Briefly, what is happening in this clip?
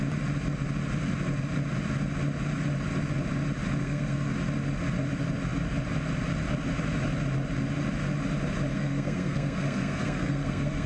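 Single-engine light airplane's piston engine and propeller droning steadily in flight, heard from a mount outside the cabin with wind rushing over the microphone.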